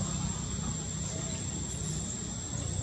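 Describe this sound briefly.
A few faint high-pitched squeals from a baby macaque crying, over a constant low rumble and a steady high-pitched drone.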